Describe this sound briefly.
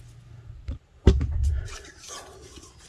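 Hands wrapping electrical tape around a small wooden plug: quiet rustling and crackly peeling of tape as the roll is handled.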